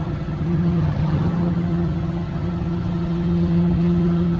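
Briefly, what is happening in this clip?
Parked rear-loading garbage truck's engine running with a steady, unbroken hum.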